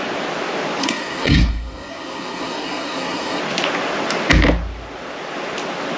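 Utility knife blade drawing through a bar of soft glycerin soap, a steady scraping hiss. There are two sharp snaps with a low thud, about one and a half and four and a half seconds in, and a lighter click just before the first.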